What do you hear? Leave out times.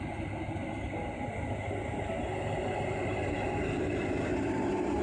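New Holland T7.200 tractor's diesel engine running under load as it pulls a Krone round baler working through the hay. It grows steadily louder as the rig drives up and passes close by.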